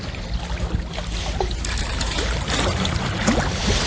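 Outdoor seaside ambience: wind rumbling on a phone microphone, with scattered small clicks and knocks from handling.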